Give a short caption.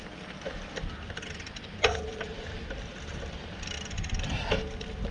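Wind buffeting the microphone of a camera riding on a bicycle, with the bike rumbling and rattling over a bumpy dirt track.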